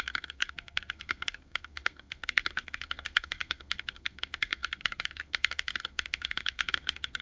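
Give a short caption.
Typing on a custom mechanical keyboard: a KBD67 V3 aluminium-case board with lubed Strawberry Milk tactile switches on an FR4 plate, no case foam, and GMK keycaps, giving a deeper, thocky keystroke sound.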